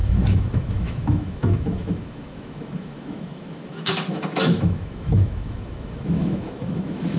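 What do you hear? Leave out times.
Irregular knocks, clicks and handling noise from parts being fitted by hand at a bass boat's fiberglass console.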